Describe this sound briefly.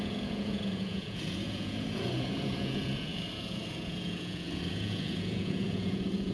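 A boat engine runs steadily, its pitch shifting a little, over water rushing past the hull and wind on the microphone.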